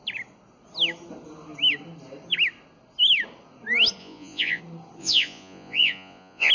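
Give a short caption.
Red-cowled cardinal singing.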